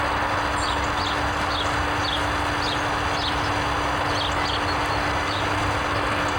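Small songbirds calling: short high chirps about every half second, thinning out to a few scattered ones later, over a steady low hum and rumble.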